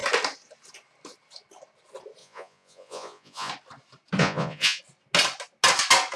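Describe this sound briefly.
Handling noise from a metal trading-card tin being opened and the cardboard box inside pulled out and unpacked: a run of short, irregular scrapes, rustles and knocks.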